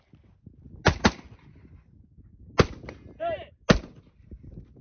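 Semi-automatic AR-style rifle firing at steel targets: a quick pair of shots about a second in, then two more single shots about a second apart. A brief pitched sound comes just before the last shot.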